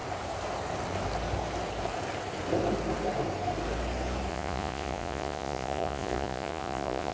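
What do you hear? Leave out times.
A vehicle driving slowly up a wet, muddy track: engine and tyres running under steady wind and water noise at the open window.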